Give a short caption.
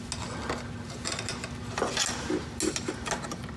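Scattered light metallic clicks and scrapes of a hook-type seal puller catching and prying at the leaking input seal around the splined input shaft of a truck's power divider. A faint steady hum runs underneath.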